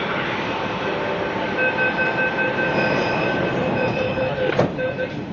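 Delhi Metro Magenta Line train at an underground platform: a steady rumble and hiss, with a steady high whine from about one and a half seconds in. A single sharp knock comes about four and a half seconds in.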